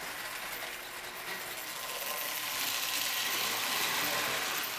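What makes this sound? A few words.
toy train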